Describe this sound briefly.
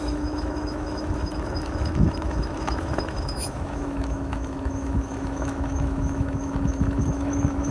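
Wind and road noise on a phone microphone from a ride on a Harley-style seated electric scooter.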